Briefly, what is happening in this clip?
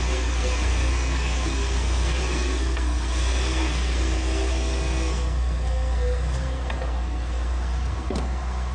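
Steady low vehicle rumble, with a wavering hum through most of it and a few faint clicks and knocks from hand tools loosening bolts behind a truck's dashboard.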